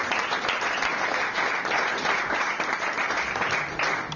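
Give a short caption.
Audience applauding.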